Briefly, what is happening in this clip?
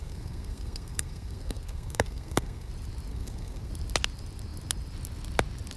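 Wood campfire burning: a steady low rush of flame with frequent sharp crackles and pops from the logs.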